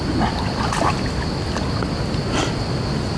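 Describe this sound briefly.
Shallow stream water sloshing and splashing as hands work in it and mud and brush are pulled up.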